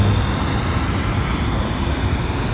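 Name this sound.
vehicle engine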